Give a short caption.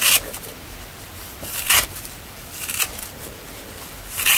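Abrasive scouring-pad layers of sponges being ripped apart by hand.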